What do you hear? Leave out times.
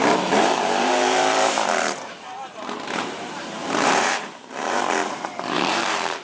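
A car doing a burnout donut.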